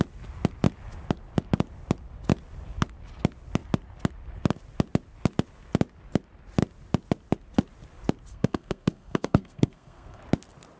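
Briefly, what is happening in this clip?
Fireworks going off.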